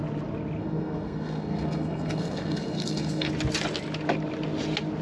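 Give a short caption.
Steady hum of a bass boat's bow-mounted electric trolling motor over the lap of water on the hull.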